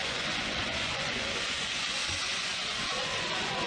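Steady, loud hiss of steam blowing from the open cylinder drain cocks of LMS Coronation class Pacific 6233 Duchess of Sutherland.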